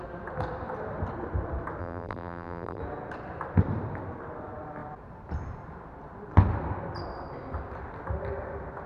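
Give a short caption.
Table tennis balls clicking off bats and tables in quick rallies.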